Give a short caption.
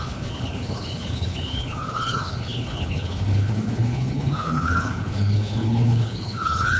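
Birds calling.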